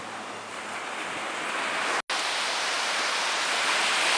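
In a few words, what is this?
ocean surf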